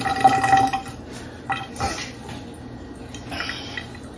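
Water running from a kitchen tap, stopping about a second in, followed by a few faint clicks and knocks.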